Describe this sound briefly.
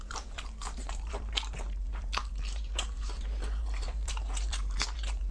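Close-miked chewing of spicy braised pork intestine: a dense, continuous run of short mouth clicks and bites. A steady low hum runs underneath.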